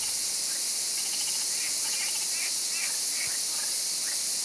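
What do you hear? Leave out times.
Steady high insect chirring on a riverbank.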